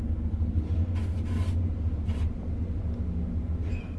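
1980 ValmetSchlieren traction elevator car travelling between floors, heard from inside the car as a steady low hum. Two short hisses come in the first half.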